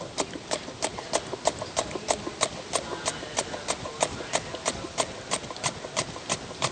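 Peeled raw potato being pushed over a handheld steel slicer blade, a quick crisp rasp at each stroke, about three to four strokes a second, as thin slices fall into a bowl of water. The crisp 'gasa gasa' rasp is the sign of a fresh, firm potato.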